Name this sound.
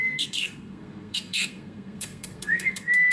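parakeet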